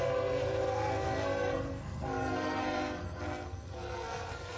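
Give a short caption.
Diesel freight locomotive's air horn sounding a grade-crossing warning: about eight long and short blasts with brief gaps, growing louder as the train nears, over the low rumble of the locomotive engines.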